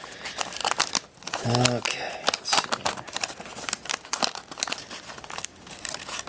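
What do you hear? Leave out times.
Wax-paper wrapper of a 1985 Garbage Pail Kids trading-card pack crinkling and tearing as it is torn open and the cards are pulled out.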